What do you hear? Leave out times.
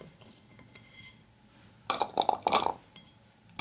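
Irregular light knocks and clinks as peeled garlic cloves and pieces of ginger are dropped from a ceramic plate into a plastic chopper bowl.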